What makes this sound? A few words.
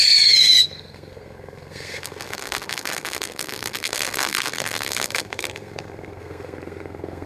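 firework fountain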